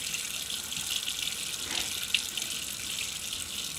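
Bathroom sink faucet running, water pouring steadily into the basin; it starts abruptly just after the start.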